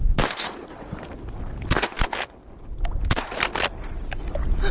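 Shotgun shots at a duck: three loud reports about a second and a half apart, with lighter sharp clicks between them.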